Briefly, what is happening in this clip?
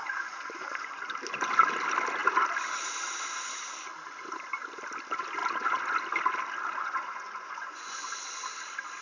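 Scuba regulator breathing heard underwater.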